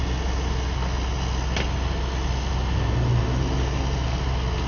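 Hydraulic excavator's diesel engine running steadily with a low hum, and one sharp knock about two seconds in.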